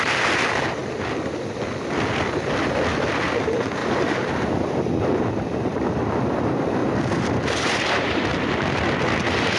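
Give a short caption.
A motorboat's engine running steadily, with wind blowing over the microphone.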